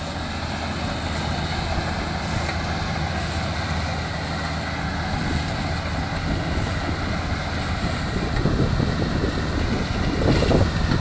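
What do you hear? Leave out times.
Crawler rice combine harvester running steadily while cutting through standing rice, its engine holding an even drone.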